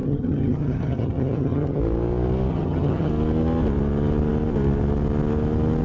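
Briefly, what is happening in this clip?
Racing motorcycle engine heard on board at track speed. Its pitch drops several times as it slows and climbs again as it accelerates.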